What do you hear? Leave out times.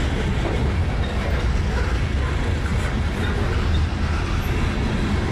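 Loaded covered hopper cars of a KCS grain train creeping slowly past up a grade, with a steady rumble, wheels clicking over rail joints and light wheel squeal.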